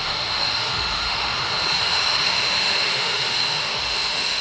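F-22 Raptor's twin Pratt & Whitney F119 turbofans at taxi power: a steady high jet whine over a rush of exhaust noise.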